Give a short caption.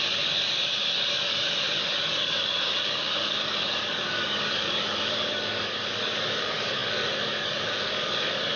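Fendt 930 tractor running steadily under load while it pulls a power harrow and seed drill through heavy soil, with a steady high whine over the engine note.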